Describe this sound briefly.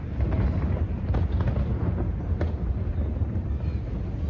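Aerial firework shells bursting over a constant low rumble of explosions.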